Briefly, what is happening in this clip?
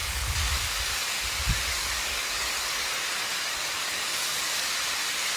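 Waterfall heard from a distance: a steady, even hiss of falling water.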